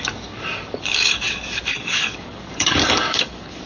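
Small cut styrene plastic strips being picked up and handled on a cutting mat: faint rubbing and scraping, with a cluster of light clicks about three seconds in and a sharp click at the end.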